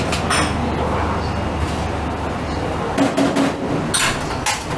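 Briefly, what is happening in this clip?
Dishes and cutlery clinking at a café bar.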